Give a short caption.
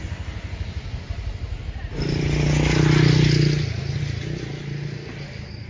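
Street traffic: a low, steadily pulsing engine.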